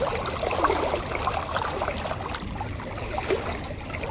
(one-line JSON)
{"title": "Antwerpen, Belgique - Schelde river", "date": "2018-08-04 14:55:00", "description": "Near the Schelde river on the 't Steen pontoon, listening to the water flowing, an helicopter passing and an empty Container ship going to the harbour.", "latitude": "51.22", "longitude": "4.40", "altitude": "2", "timezone": "GMT+1"}